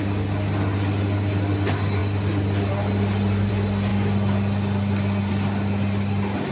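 Steady low machine hum from a revolving-hearth bread oven in a bakery. A second, higher hum joins about one and a half seconds in and drops away near the end.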